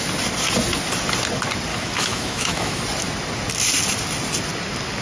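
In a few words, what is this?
coffee filter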